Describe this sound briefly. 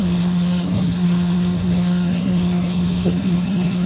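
Mercury FourStroke outboard motor running at a steady speed, a constant drone that holds one pitch, with the rush of the boat's wake and spray.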